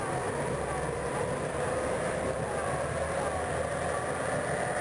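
Tokyu 2000 series electric train running, heard from on board: a steady rumble of wheels on rail with the gliding whine of its VVVF inverter traction motors.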